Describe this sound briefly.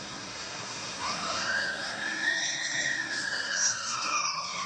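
A single loud, sharp bang from the burning car transporter, typical of a tyre or fuel tank bursting in the fire, over a steady rushing noise of the blaze and the fire hoses.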